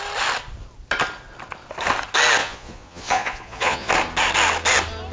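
Cordless drill-driver with a socket on an extension, running in several short bursts as it spins camshaft bearing-cap nuts loose, with light metallic clicks of the socket on the nuts.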